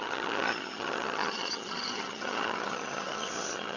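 Steady machine noise from a rotary bottle turntable running, with a few brief high clinks of amber glass bottles knocking together on its table.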